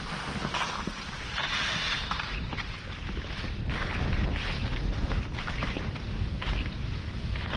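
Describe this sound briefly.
Wind buffeting the camera microphone and the GT Snoracer sled's skis hissing and bumping over snow during a fast downhill run.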